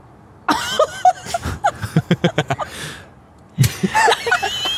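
A woman laughing hard in short rapid bursts, breaking off briefly and then laughing again near the end.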